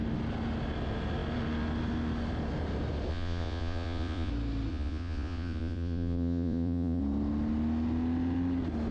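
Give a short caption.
A road vehicle's engine running under load, its pitch repeatedly rising as it accelerates and dropping as the throttle eases or gears change.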